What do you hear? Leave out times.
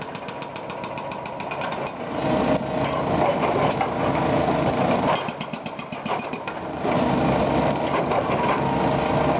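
Excavator-mounted hydraulic breaker hammering on boulders: a fast, even run of blows over the machine's engine.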